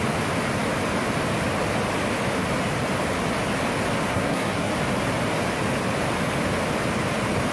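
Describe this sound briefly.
Waterfall pouring as a curtain of water past the mouth of a rock cave, heard from just behind the falling water: a steady, loud rush of water.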